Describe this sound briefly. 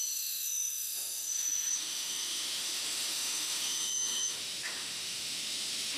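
Automatic aluminium-profile cutting saw at work, a steady loud hiss throughout.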